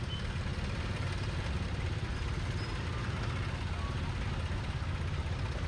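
Busy street traffic with motorbike engines running as a steady low rumble.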